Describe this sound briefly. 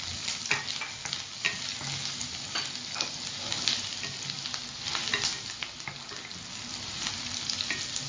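An induction cooker hums steadily under an empty nonstick wok.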